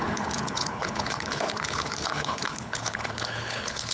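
Plastic wrapping and paper crinkling and rustling as handlebar riser blocks are unwrapped from their package, a run of small irregular crackles.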